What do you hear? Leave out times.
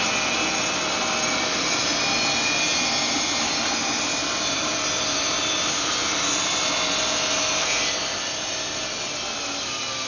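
Wood-Mizer band sawmill running its band blade through a log, a steady loud sawing noise.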